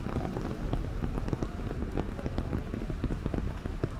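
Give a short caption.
Rain falling on an umbrella held overhead: many quick, irregular raindrop taps over a steady hiss of rain.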